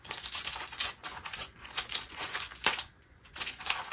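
A small press-on nail box being picked at and worked open by hand, its packaging crinkling and crackling in quick, irregular scratches, with a short pause about three seconds in.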